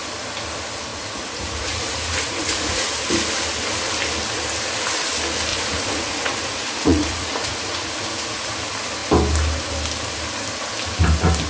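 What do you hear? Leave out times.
Chopped onions sizzling as they fry in hot oil in a wok, loudest just after they go in and gradually quieter. Scattered clicks and a few knocks against the pan.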